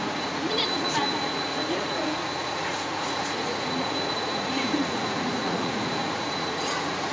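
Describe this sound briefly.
Roll sublimation heat press running: a steady mechanical drone with a constant high-pitched whine.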